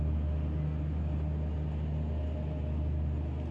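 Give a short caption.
A car ferry's engines running steadily under way: a deep, continuous drone with a steady higher hum above it, under an even rush of wind and water.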